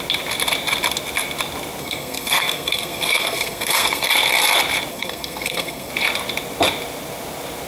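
Foil wrapper of a Panini Mosaic football card pack crinkling and tearing as it is opened and the cards pulled out: faint scattered crackles, busiest around the middle, with one more sharp crackle near the end.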